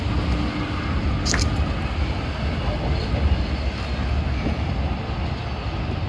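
Steam locomotive No. 1455 pulling a string of freight cars slowly along the yard track: a steady low rumble, with a short sharp click about one and a half seconds in.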